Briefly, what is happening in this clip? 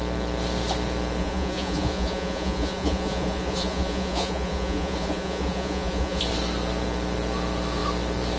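Steady electrical mains hum with a stack of buzzing overtones, with a few faint, short clicks scattered through it.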